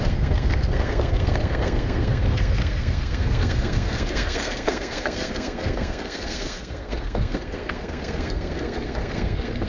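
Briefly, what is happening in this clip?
Wind buffeting a Garmin VIRB action camera's microphone on a mountain-bike singletrack descent, with knobby tyres rolling over the dirt trail and frequent knocks as the bike rattles over bumps.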